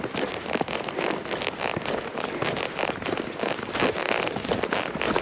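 Footsteps crunching in fresh snow, a dense, irregular run of crackling crunches that keeps on without a break.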